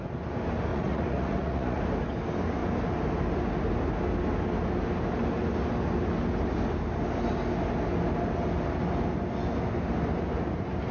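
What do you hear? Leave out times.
A cruise ship's engines and machinery droning steadily under way: a loud, even rumble with a constant hum of several low tones.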